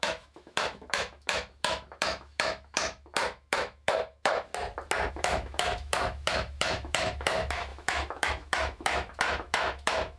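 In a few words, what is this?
hammer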